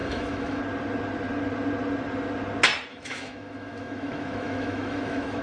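Two sharp metal knocks about three seconds in, the first loud and the second weaker: steel bracket pieces being struck or knocked against a steel workbench. A steady hum runs underneath.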